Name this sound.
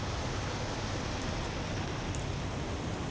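road traffic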